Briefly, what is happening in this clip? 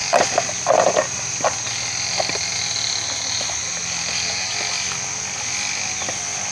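Scattered light clicks and knocks from an electric fan's motor and plastic rear housing being handled.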